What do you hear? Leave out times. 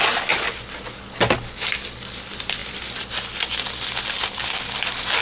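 Packaging crinkling and rustling in scattered bursts, with a few light taps and knocks.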